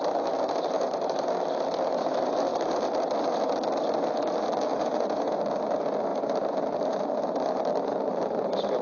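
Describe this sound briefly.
Space Shuttle's rocket engines firing during ascent.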